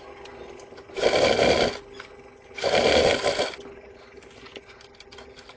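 Sewing machine running in two short stitching bursts, each under a second and about a second apart, over a faint steady motor hum, as a zipper seam is stitched through faux leather.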